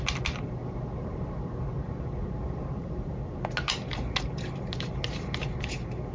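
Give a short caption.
Small sharp clicks and light taps from nail-stamping tools and polish bottles being handled on a desk.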